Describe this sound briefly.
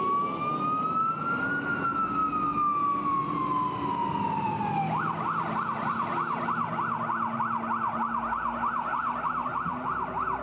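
Fire engine siren, a Scania P380 heavy fire tender, sounding on an emergency run and switching patterns.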